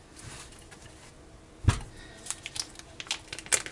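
Kitchen scissors snipping through a plastic poultry bag: a quick run of sharp clicks and plastic crinkles. A single loud thump comes just before the snipping starts, about two seconds in.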